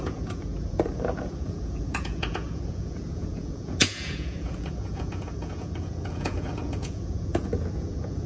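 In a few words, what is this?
fuel pump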